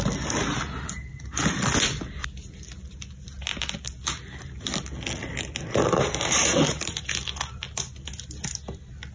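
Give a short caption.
Cardboard box being unwrapped and opened by gloved hands: plastic wrapping torn and crinkled, with scattered knocks and rustles of cardboard flaps and packing.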